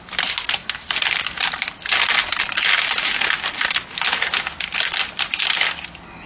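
Small plastic parts bags crinkling and rustling as they are shuffled through by hand, in irregular crackly bursts with a brief lull near the end.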